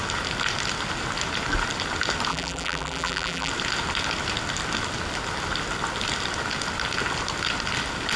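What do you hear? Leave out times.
Underwater ambient noise on a rocky, kelp-covered seabed: a faint, steady crackle of countless tiny clicks and snaps, like fat frying.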